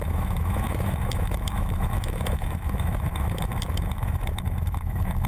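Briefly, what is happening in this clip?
Snowmobile engine running steadily as the sled is ridden over bare ground and snow patches, heard close up from a camera on the sled.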